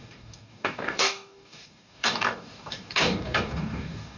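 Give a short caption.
Hammer blows and metal clanks on a pickup's front suspension as the lower control arm and coil spring are worked back into place: irregular clusters of sharp strikes.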